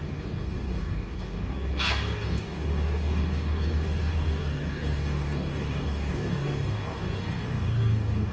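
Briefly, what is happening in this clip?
Low steady background rumble.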